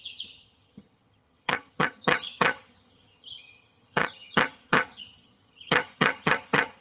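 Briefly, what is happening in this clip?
Hammer blows on a wooden block set on a steel sleeve, driving a new bearing onto an air conditioner fan motor shaft: about fourteen sharp knocks in three quick bursts. Birds chirp in the pauses between the bursts.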